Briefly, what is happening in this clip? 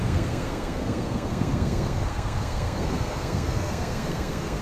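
Surf breaking and washing around close to the water, with wind buffeting the microphone in a steady low rumble.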